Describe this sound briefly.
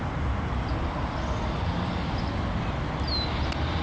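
Steady rumble and low hum of a passenger train hauled by class 6E1 electric locomotives pulling away in the distance, mixed with road traffic noise.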